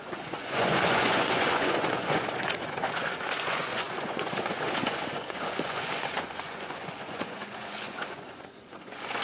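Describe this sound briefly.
Nylon fabric of an Eskimo FatFish 949 pop-up hub ice tent rustling and flapping as its sides are pulled out into shape, with small crackles throughout.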